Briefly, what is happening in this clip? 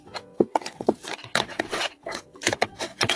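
Plastic shrink-wrap on a toy surprise egg crinkling and crackling as it is handled and cut with small scissors.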